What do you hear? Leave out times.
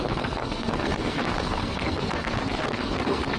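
Wind buffeting the microphone of a camera riding along on a moving road bicycle.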